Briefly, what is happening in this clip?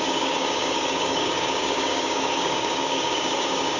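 Miyano BND-34S CNC turning center running a program.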